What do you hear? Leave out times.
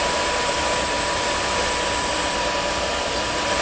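Steady whir from a powered Delta VFD055E43A variable-frequency drive on test, with a constant thin high-pitched whine and a fainter steady hum mixed in.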